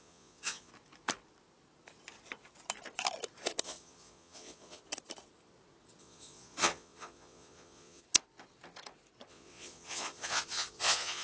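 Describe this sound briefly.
Irregular close-up handling noises: scattered sharp clicks and clinks among stretches of rustling and crinkling.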